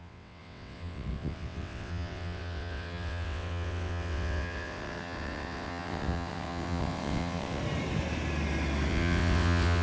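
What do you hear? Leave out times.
Rear-loader refuse truck's diesel engine running at a standstill with a steady high whine and a few sharp knocks. After a brief dip, a heavy truck engine pulls away, its pitch rising as it revs through the gears and getting louder as it comes closer.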